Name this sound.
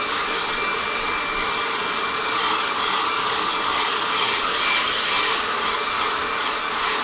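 hair dryer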